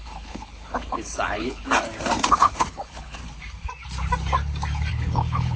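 Chickens clucking with scattered short calls and a few sharp knocks. About four seconds in, a low steady rumble comes in underneath.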